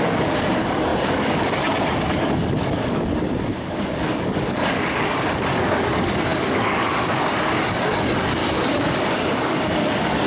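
Container freight train's wagons rolling steadily past on the rails: a continuous noise of steel wheels on track.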